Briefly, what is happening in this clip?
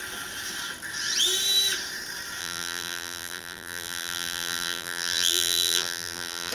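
Gearboxed servo motors driving a robot hexapod's prototype leg, whining as the leg runs through its demo motion.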